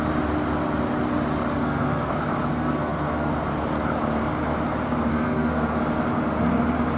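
Outboard motor of a small open boat running steadily over a steady rushing background; it swells louder briefly near the end.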